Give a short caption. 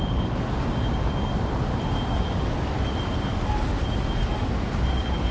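Steady outdoor city traffic noise with a low rumble.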